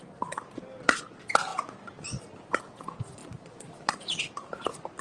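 Pickleball rally: a string of sharp pops of paddles striking the plastic ball, roughly one a second, with short high-pitched squeaks between the hits.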